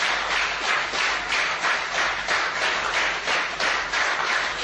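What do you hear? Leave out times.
A large audience applauding at length.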